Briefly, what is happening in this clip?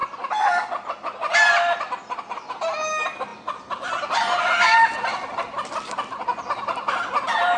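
Chickens calling in a group: a rooster crowing among repeated, overlapping clucks and calls.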